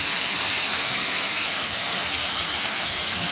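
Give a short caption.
Steady rushing and splashing of water from a large tiered plaza fountain, an even hiss with no breaks.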